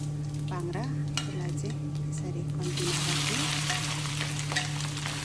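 Oil frying in an iron wok. About three seconds in, pieces of chicken gizzard are tipped from a plate into the hot oil and a loud sizzle comes in, with a steel spoon scraping as they are stirred. A steady low hum runs underneath.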